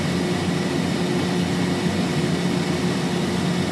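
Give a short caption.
Kaeser BS 51 40 hp rotary screw air compressor running on load, compressing air: a loud, steady mechanical hum with a constant low tone.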